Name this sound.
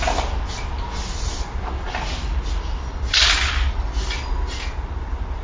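spray can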